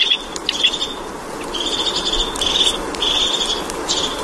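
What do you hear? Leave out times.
Rock partridge calling: runs of quickly repeated short notes.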